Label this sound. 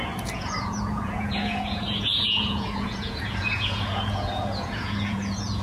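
bird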